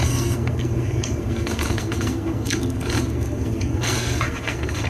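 Close-miked chewing of a mouthful of macaroni, with short wet smacks and mouth clicks scattered through, over a steady low hum.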